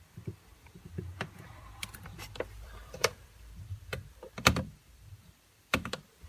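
Multimeter test probes and their leads knocking and scraping against a plastic wiring-centre terminal block and cables: irregular small clicks and taps, the loudest a few around four and a half and five and a half seconds in.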